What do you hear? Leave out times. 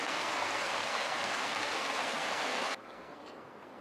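Shallow mountain creek rushing and babbling over a rocky bed, a steady wash of water.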